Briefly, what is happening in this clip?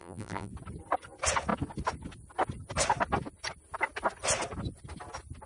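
Portable table saw running steadily while ripping a wooden board.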